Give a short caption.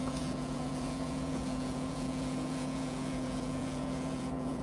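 Steady hum of a kitchen fan, a low drone that holds one pitch, with faint scrapes of a plastic spatula on a non-stick frying pan as a thin crepe is rolled up.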